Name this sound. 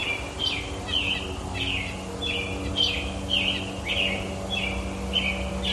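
songbird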